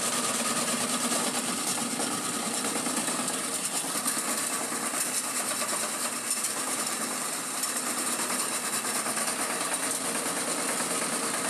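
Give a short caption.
Screw conveyor running: its electric motor and auger turning with a steady mechanical whir and high hiss, with small rattles as loose material is fed into the hopper.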